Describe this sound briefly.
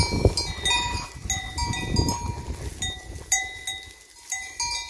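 Bells worn by a herd of goats ringing irregularly as the goats walk and graze, several bells of different pitch clinking on and off, over bursts of low rumble.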